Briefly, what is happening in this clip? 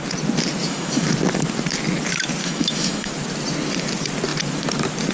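Pliers nibbling and snapping at the stub of a hard plastic minnow lure's broken bib: faint scattered clicks, small snaps and crunching, in clusters, mixed with the rub of fingers handling the lure.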